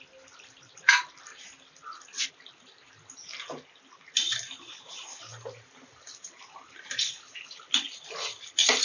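Pressure cooker lid clanking off at the start, then a steel ladle stirring thick, wet chicken masala in the cooker, with irregular scrapes and knocks against the pot and wet squelching, heaviest about halfway through and near the end.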